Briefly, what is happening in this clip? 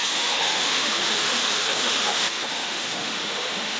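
Pressure washer spraying a steady high-pressure jet of water onto a car's alloy wheel and wheel arch.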